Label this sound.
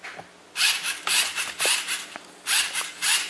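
Lego machine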